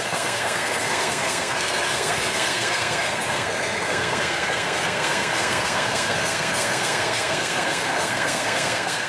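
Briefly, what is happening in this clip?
Loaded freight wagons rolling past close by: a steady loud rumble of steel wheels on rail with an even clickety-clack over the rail joints. A thin steady high whine rides on top.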